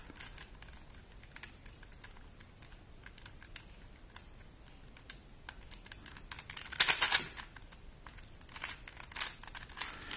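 Plastic pieces of a QJ Super Square-1 puzzle clicking and clacking as its layers are turned by hand. The clicks come in an irregular patter, with a louder run of clacks about six and a half seconds in.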